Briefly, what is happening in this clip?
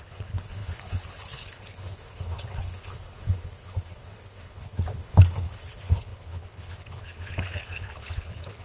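Sea kayak being paddled through choppy water.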